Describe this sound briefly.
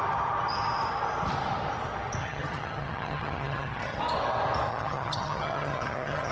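Busy, echoing sports hall during volleyball play: players' voices calling and chattering, with repeated sharp thuds of volleyballs being hit and bouncing on the hardwood floor.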